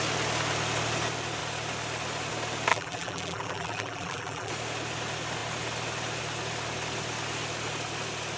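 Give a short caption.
Piston engine and propeller of a 1960s four-seat light airplane running steadily at low power, heard inside the cabin.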